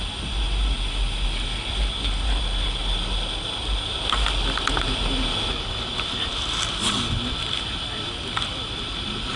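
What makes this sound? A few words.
ambience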